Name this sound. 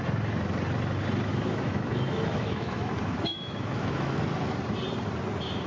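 road traffic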